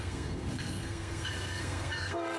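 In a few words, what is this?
train horn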